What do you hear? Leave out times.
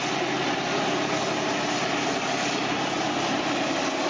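Self-propelled forage harvester running at full work, chopping maize with a 10-row corn header: a loud, steady machine drone with hum tones from engine and chopper.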